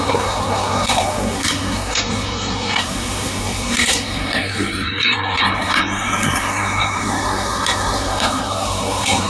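Steel scrapers tapping and scraping on a frozen ice cream sheet on a cold plate as it is scored into strips: about a dozen irregular sharp clicks, over a steady low hum.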